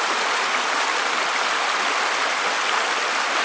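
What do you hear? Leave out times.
Creek water rushing over shallow whitewater rapids.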